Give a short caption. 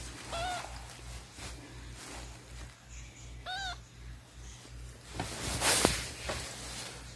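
Young kittens about two weeks old mewing.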